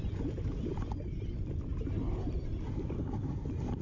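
Steady low rumble of wind buffeting the microphone aboard a small boat on open water.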